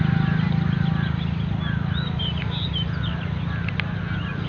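Small birds chirping over and over in short calls, above a low steady hum. A single sharp click comes about four seconds in.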